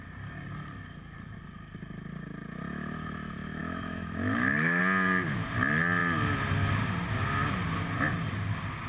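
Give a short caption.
Yamaha motocross bike's engine running as it is ridden round a dirt track, the revs rising and falling with the throttle.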